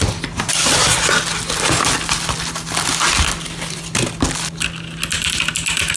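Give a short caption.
Cardboard box and plastic packaging handled, rustling and crinkling, as keyboards are unboxed.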